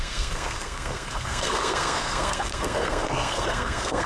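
Lake water lapping and trickling at the bank, with a sharp click about two and a half seconds in.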